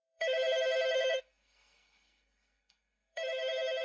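Telephone ringing twice, each ring a warbling trill that flips rapidly between two pitches and lasts about a second, with about two seconds between rings.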